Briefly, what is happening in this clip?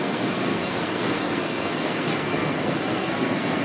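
Diesel freight train led by three diesel-electric locomotives slowly approaching and passing as it slows to stop, the engines' rumble growing steadily louder as they come alongside. A thin high steel-on-steel squeal runs over the rumble, with a few sharp clicks.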